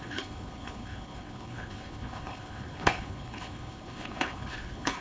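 A few faint clicks and taps of hands handling a cardstock letter while gluing its paper tabs down, the sharpest about three seconds in, over near silence.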